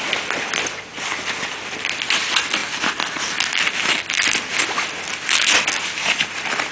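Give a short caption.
Waterproof fabric of a military vest rustling and crinkling as a hand rubs and pulls at it.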